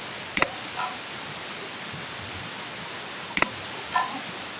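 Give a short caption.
Computer mouse button clicking.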